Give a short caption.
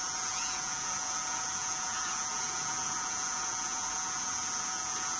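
Genitec GAM330 PCB router machine running steadily: a high-pitched whine and hiss with a steady lower hum-tone beneath, unchanging throughout.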